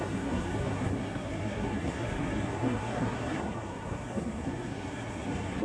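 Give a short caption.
An electric express train's coaches and driving van trailer rolling past on the track, with wheel clatter and knocks.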